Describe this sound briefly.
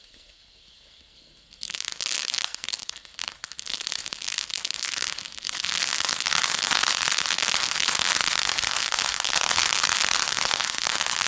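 Crystal Geyser firework fountain spraying crackling stars.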